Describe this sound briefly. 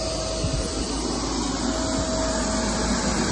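Electric inflation blower of an inflatable bounce house running steadily.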